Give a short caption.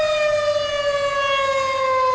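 Federal Signal 2001-130 outdoor warning siren sounding the Attack signal, its rotator broken so the horn does not turn. The pitch climbs quickly.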